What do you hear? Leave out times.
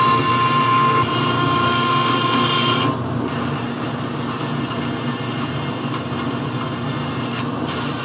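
A tool working an aluminum bracket.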